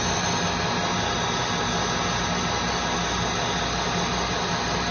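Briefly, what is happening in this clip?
Colchester Student lathe taking a heavy roughing cut in 40 Rockwell 17-4 PH stainless steel with a carbide TCMT insert, at 950 rpm and 3 mm off the diameter in one pass. The spindle, gearing and cut make a steady, unchanging mechanical noise.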